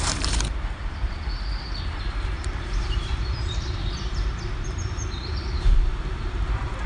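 Woodland birds chirping and twittering in short high calls over a steady low rumble. There is a brief rustle of dry leaves at the start and a short low thump about five and a half seconds in.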